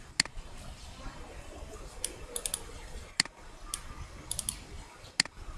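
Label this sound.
computer mouse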